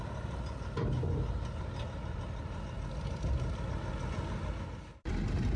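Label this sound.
construction machinery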